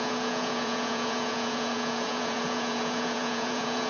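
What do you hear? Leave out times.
Vacuum motor of a homemade vacuum former spinning up and running steadily with a whine, drawing the heated plastic sheet down over the molds on the perforated table.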